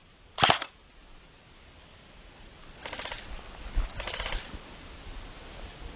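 Airsoft rifles firing short bursts: two loud bursts right at the start, then two quieter rattling bursts of rapid shots about two and a half and four seconds in.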